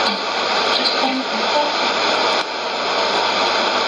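Shortwave AM reception on a Sony ICF-2001D receiver tuned to 9860 kHz: a steady hiss of static, with a few faint short tones from the broadcast showing through it.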